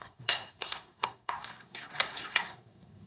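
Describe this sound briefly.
A spoon stirring a thick spiced yogurt mixture in a glass bowl, scraping and clinking irregularly against the glass.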